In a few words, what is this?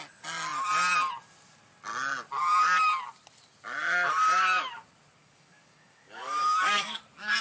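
swan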